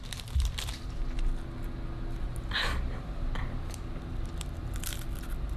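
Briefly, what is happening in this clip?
Saltine crackers being bitten and chewed: a run of short dry crunches.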